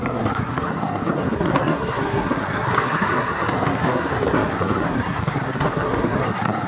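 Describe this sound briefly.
Passenger train running at speed, heard from an open coach door or window: a steady rumble of the coaches on the track mixed with wind blowing on the microphone.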